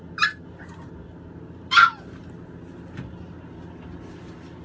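American bully puppy giving two short high-pitched yelps, a small one about half a second in and a louder one about two seconds in.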